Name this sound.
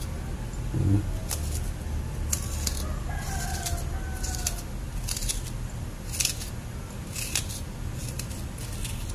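spoon scraping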